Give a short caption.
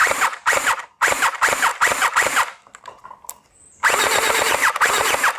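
HK416D gel blaster firing.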